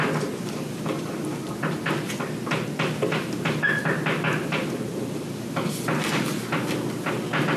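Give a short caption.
Chalk tapping and scraping on a blackboard as a diagram is drawn.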